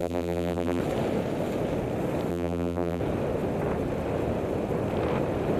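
Wind buffeting the microphone over a steady rumble of a bicycle rolling along a leaf-strewn, then dirt path, with a light knock near the end.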